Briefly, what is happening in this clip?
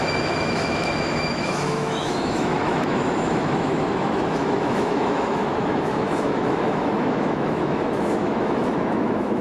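Moscow metro train running into the station and slowing: a loud, even rumble of wheels on rail.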